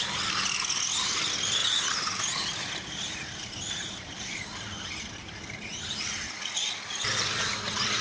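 Several radio-controlled cars' small motors whining at high revs, the pitch rising and falling as they speed up and slow down around the dirt track. The sound fades somewhat in the middle and grows louder again near the end as the cars come closer.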